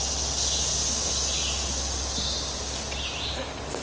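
Summer woodland background: a steady high drone of insects with faint, recurring chirps over it, and one sharp click near the end.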